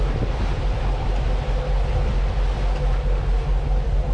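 Sportfishing boat's inboard engines running steadily underway while trolling, a constant low drone with water rushing in the wake.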